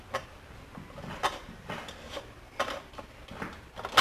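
Scattered faint plastic clicks and taps from a mini blender's blade cap being twisted and pressed onto its jar, the sharpest near the end; the motor is not running.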